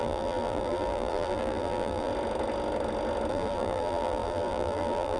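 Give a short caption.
Bench drill press running with a steady motor hum.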